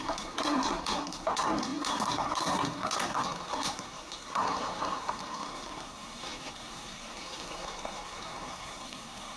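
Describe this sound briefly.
Mountain-bike drivetrain turned by hand: the chain runs over a freshly fitted direct-mount chainring and the rear cassette while the chainline is checked.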